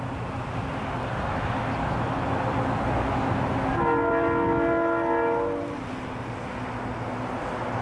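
Train horn sounding one chord-like blast of about two seconds, from a KiwiRail DX-class diesel locomotive still out of sight, over a steady rumble of the oncoming train.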